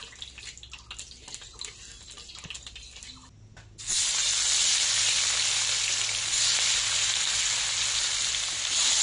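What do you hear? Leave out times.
Pieces of rohu fish frying in hot oil in a kadai.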